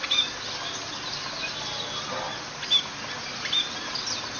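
Budgerigars giving a few scattered, short, high chirps over a steady background hiss.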